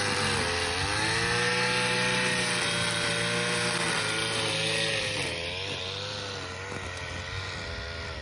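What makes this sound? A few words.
brush cutter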